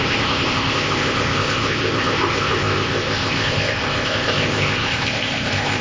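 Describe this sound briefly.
A car engine idling steadily, heard at the exhaust tip just after start-up.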